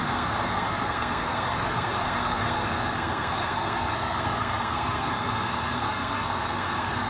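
Electric heat gun running: its fan blows a steady rush of hot air with a faint steady hum, heating the tank to soften the sticker's adhesive.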